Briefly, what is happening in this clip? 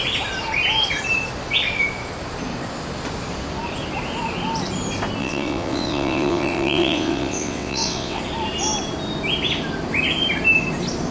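Small birds calling with short, high chirps over a faint low hum.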